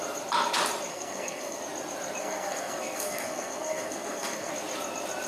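A cricket trilling steadily, a rapid high-pitched pulsing. Two sharp knocks come close together just under half a second in.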